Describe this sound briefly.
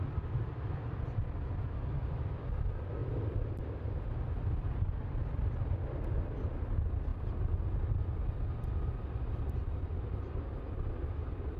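An airliner's engines running, with wind buffeting the microphone.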